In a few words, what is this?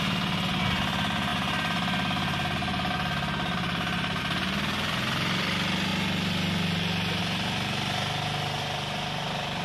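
diesel engine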